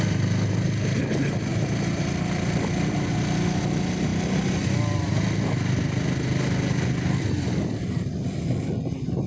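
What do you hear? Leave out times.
Motorcycle engine running while riding, its note rising and falling with the throttle over steady road noise.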